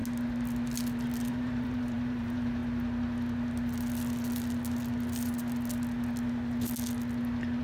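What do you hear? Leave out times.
Beaded costume-jewelry necklaces clicking and clattering as they are pulled from a tangled pile.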